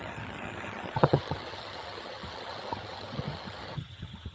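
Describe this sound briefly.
Mountain stream running as a steady rush.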